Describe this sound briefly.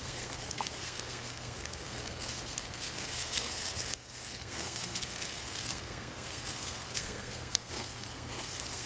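Wild hog rooting through dry grass, a faint, uneven rustling and crackling of stalks as it feeds.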